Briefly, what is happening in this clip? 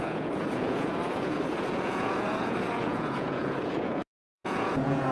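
Bilcross race car engines revving hard, their pitch rising and falling as the cars slide through a corner, with tyres squealing.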